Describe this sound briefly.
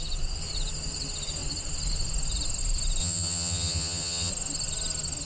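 Evening chorus of insects such as crickets, a steady high trilling made of several overlapping pitched layers, over a low rumble.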